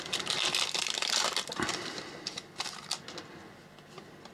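Plastic wrapper of a trading-card pack crinkling and rustling as it is handled, for about two seconds, followed by a few light clicks and flicks of cards being handled.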